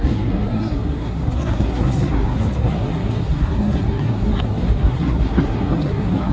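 Steady low rumble of restaurant background noise, with a few faint clinks of tableware.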